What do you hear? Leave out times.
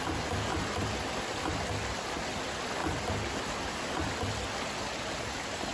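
Steady rushing noise like running water.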